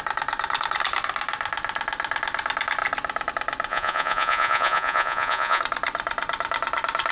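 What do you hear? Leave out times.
3D-printed pop-pop (putt-putt) boat running.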